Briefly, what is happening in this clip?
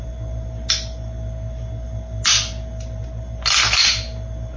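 Sharp metallic clicks from a Glock 19X pistol being worked by hand with its Overwatch Precision Tac trigger.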